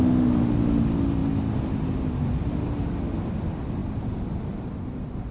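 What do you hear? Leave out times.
Yamaha R15 V3 motorcycle riding, its engine and the wind heard together.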